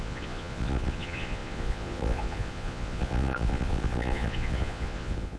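Muffled low rumbling and water movement heard through a camera held underwater, with faint ticks and one sharp knock about three and a half seconds in.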